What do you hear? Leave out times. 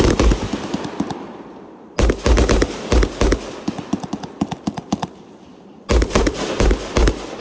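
A Proline 1.4G 241-shot compound firework cake (Tartarian Empire) firing its aerial shots.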